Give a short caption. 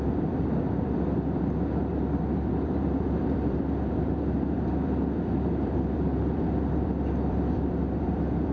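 Steady cabin noise of an Airbus A319 in flight, heard from inside the passenger cabin: an even, low drone of jet engines and airflow that holds at one level throughout.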